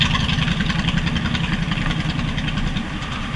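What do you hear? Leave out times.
Motorcycle engine running steadily while riding at a moderate speed, a continuous low rumble. About five short swells of rushing noise rise over it and fade.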